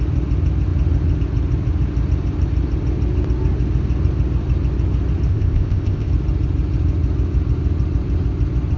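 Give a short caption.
A line of first-generation Acura NSX sports cars with their V6 engines idling: a steady low engine hum with no revving.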